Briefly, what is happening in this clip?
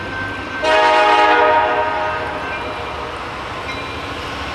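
CSX freight train's diesel locomotive sounding its horn for a grade crossing: four blasts.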